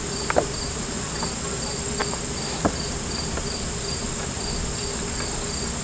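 An insect, probably a cricket, chirping steadily, with a short high chirp repeating about two or three times a second over a faint high buzz. A few light clicks come through, the sharpest about half a second in and near three seconds, as small carburetor parts are handled.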